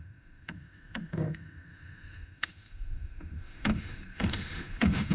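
Scattered light clicks and knocks from handling gear in a small fishing boat, with a sharper, louder knock about five seconds in.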